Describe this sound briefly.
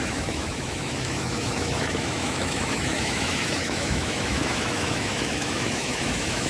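Steady rain falling on a wet street and stall covers, with faint voices of passers-by in the background.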